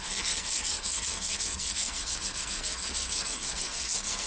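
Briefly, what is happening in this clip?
Abrasive paper on a sanding stick rubbed by hand along a high-speed-steel knife blade in quick, even back-and-forth strokes.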